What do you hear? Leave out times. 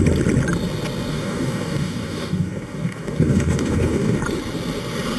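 Scuba diver breathing through a regulator underwater.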